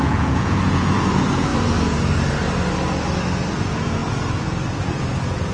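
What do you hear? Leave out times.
Outdoor road-traffic noise: a continuous rumble that swells louder a few times as vehicles pass.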